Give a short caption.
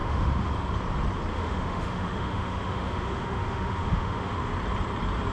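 Street traffic rumbling.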